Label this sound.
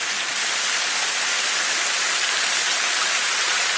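water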